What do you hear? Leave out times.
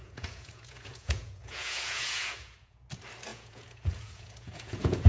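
A cardboard box being handled and cut open with a knife: scraping, rubbing and clicking of the blade and cardboard.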